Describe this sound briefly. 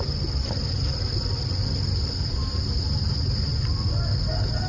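Steady high-pitched trilling of an insect chorus over a low rumble.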